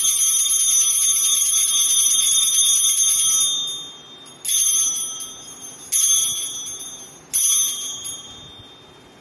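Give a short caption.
Altar bell ringing at the consecration.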